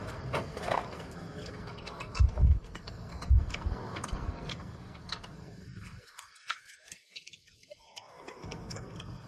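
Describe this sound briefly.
Hand work on a car's AC condenser and its fittings: scattered metallic clicks and rattles of tools and parts.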